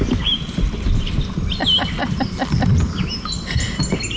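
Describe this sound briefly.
Birds chirping and singing, with many short whistled notes, over a steady low rumble.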